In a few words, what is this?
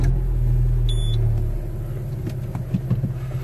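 car engine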